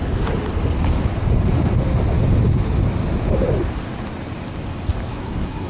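Wind buffeting the camera microphone: a low, uneven rumble that swells between about one and three seconds in.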